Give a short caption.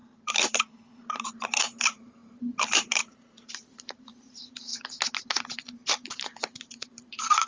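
Long fingernails tapping, clicking and scratching on lipstick tubes and caps, in bursts with short pauses.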